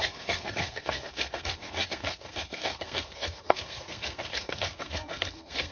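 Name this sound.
coconut grater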